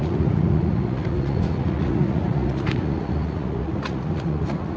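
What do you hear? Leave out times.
Steady low mechanical rumble with a faint hum, and a few light ticks scattered through it.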